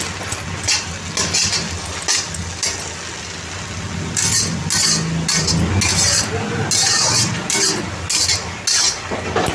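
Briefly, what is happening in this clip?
Metal spatula scraping and clinking against a metal kadhai as leafy greens are stir-fried, in irregular runs of quick strokes.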